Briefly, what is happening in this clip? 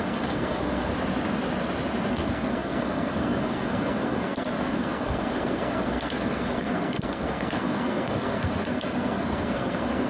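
Scattered, irregular clicks of a computer mouse and keyboard being used, over steady low background noise.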